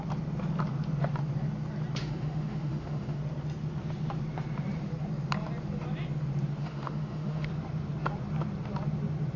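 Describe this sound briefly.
Horse hoofbeats on a sand arena, heard as scattered, irregular sharp clicks over a steady low hum.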